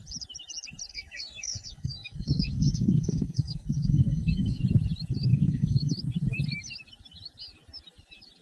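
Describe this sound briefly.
Several birds chirping and calling.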